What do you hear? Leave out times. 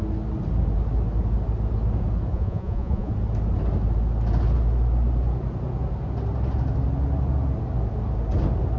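Alexander Dennis Enviro500 MK2 double-decker bus's Euro 3 diesel engine and drivetrain running as the bus drives, heard from inside the lower deck. It is a steady low rumble with a faint hum and scattered clicks and rattles.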